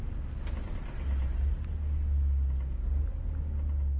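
Scania S500 truck driving, heard from inside the cab: engine and tyre noise with a deep low drone that grows louder about a second in.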